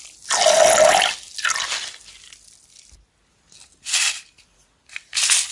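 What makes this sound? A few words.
pouring liquid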